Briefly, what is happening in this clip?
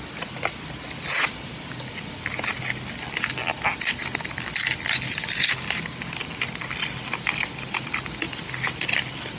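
Hands handling a cardboard toy box and its plastic packaging: scattered clicks and taps of cardboard.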